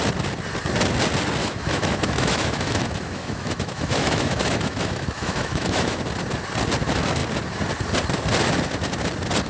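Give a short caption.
Wind buffeting the microphone over the steady rumble and clatter of the 17644 Circar Express passenger train's wheels running on the rails at speed, heard from the open coach door.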